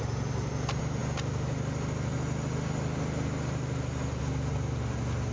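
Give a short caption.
Caterpillar diesel engine of a 1990s Kenworth logging truck running steadily under way, heard from inside the cab.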